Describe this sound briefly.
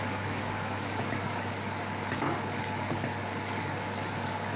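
Wooden spatula stirring minced meat and onions in a frying pan, with scattered knocks and scrapes against the pan.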